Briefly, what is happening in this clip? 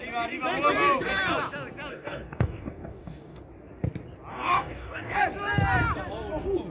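Voices shouting across a football pitch during play, in two spells, with a few sharp thuds of a football being kicked in between.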